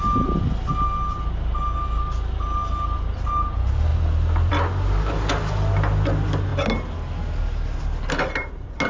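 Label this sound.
forklift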